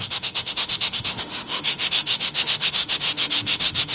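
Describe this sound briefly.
80-grit sandpaper rubbed by hand over Bondo body filler on a 3D-printed part, in quick, even back-and-forth strokes, knocking the filler down to the print lines.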